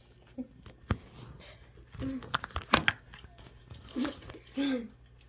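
Tanghulu being bitten and chewed: the hardened sugar shell crunches and crackles, with two sharp cracks, one about half a second in and one about two and a half seconds in.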